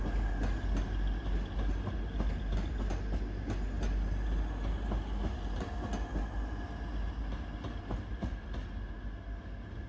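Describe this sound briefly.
A train moving through the station, its wheels clicking over rail joints and points over a steady high whine and a deep rumble.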